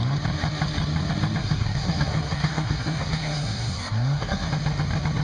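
Engine of a portable fire pump revving up sharply and running at high speed, with a brief dip in revs about three and a half seconds in before it picks up again.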